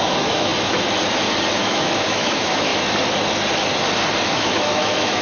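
A rotary PET-bottle filling machine running, giving a steady mechanical noise with a dense clatter and hiss that does not let up.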